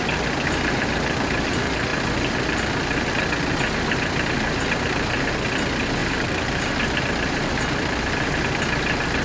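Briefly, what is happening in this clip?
Level crossing warning bells ringing continuously, a rapid, even ringing that does not let up. It warns that a train is approaching the closed crossing.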